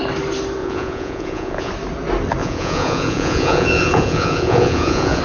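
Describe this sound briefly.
Schindler 5500 elevator car interior.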